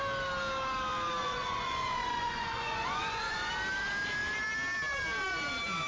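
Several fire-engine sirens wailing at once as a line of fire engines drives past, their slow rising and falling tones overlapping. The sound is loud throughout.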